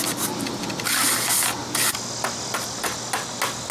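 Trowel scraping and rubbing over freshly laid cold-patch asphalt, a series of irregular gritty strokes with a longer scrape about half a second in, as the loose aggregate is worked smooth at the patch's edge.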